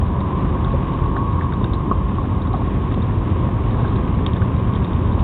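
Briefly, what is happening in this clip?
Red fox feeding close to the microphone: a few faint clicks and crunches as it eats.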